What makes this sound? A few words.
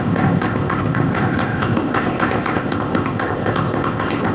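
push button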